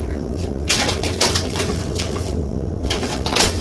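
Plastic food packaging crinkling and rustling as bags are handled, a few short crackles about a second in and again near the end, over a steady low hum.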